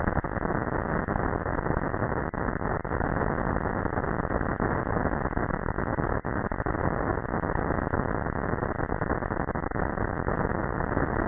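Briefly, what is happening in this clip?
Constant, very loud static-like noise at full volume, muffled with no treble at all. It holds unchanged, with no pitch and no breaks.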